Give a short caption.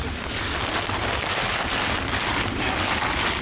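Tent door zipper being unzipped from inside.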